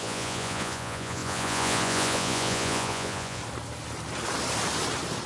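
Ocean surf breaking and washing up a sandy beach, swelling about one and a half seconds in and again near the end, with wind buffeting the microphone.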